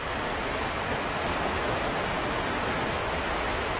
幸福沙灣, North Dist., Hsinchu City - at the beach
Beach, Waves, Zoom H2n MS+XY